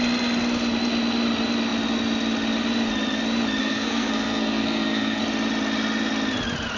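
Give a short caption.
Motorcycle engine heard from the rider's seat while riding slowly in town traffic.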